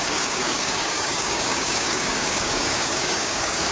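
Heavy hailstorm: a dense, steady hiss of hailstones pouring down onto a street and parked cars.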